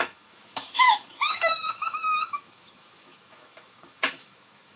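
A dog whining in a run of short, high-pitched whimpers about a second in, with a few sharp clicks before and after.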